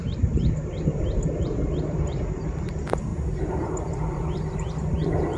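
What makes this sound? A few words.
bird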